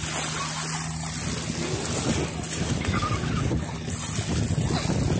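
Wind buffeting the microphone over small sea waves washing at the shoreline, a steady rushing noise with an uneven low rumble.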